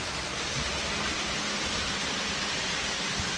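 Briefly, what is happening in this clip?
Hornby model trains running round the layout's track.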